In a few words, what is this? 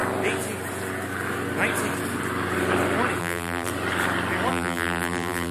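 voice counting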